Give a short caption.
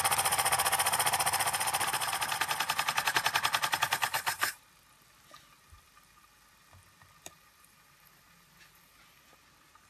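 L.J.S.M. toy oscillating steam engine running fast: a rapid, even beat with a steady hiss of steam.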